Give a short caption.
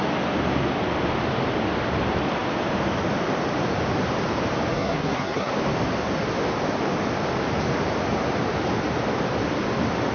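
Cave stream rushing steadily over rocks, a constant loud wash of water echoing in the cave passage.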